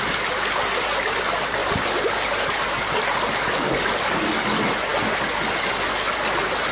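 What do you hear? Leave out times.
Steady running, trickling water in a home aquarium, the kind made by a filter's water flow.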